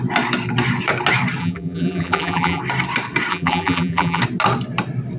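A metal spoon stirring in a ceramic mug, clinking irregularly against the sides as cocoa mix is blended into coffee.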